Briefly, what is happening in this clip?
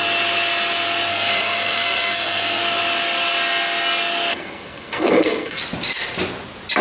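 Table saw with a red blade ripping a white melamine-faced sheet lengthwise: a steady cutting sound with a few constant tones.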